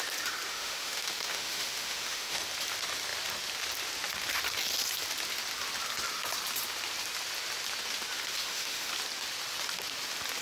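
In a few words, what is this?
rain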